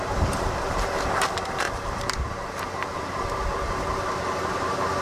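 Tow truck's engine running steadily with a steady whine held over it, and a few light clicks and clinks scattered through.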